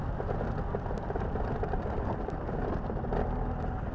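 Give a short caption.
Bajaj Chetak scooter's two-stroke single-cylinder engine running steadily while under way, its engine freshly rebuilt and running smoothly, with road noise and a few sharp clicks.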